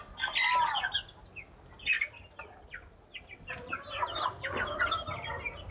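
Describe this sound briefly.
A flock of young ayam kampung super chickens clucking and calling as they feed, with a dense run of short pecking taps at the feed in the trough.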